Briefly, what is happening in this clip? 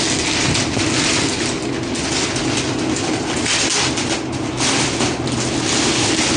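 Rustling of cotton fabric and paper cards being handled.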